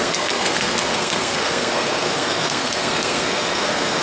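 Scattered faint ticks and rustles of a stiff scruffy brush dabbing acrylic paint onto a glass wine glass, over low room hiss.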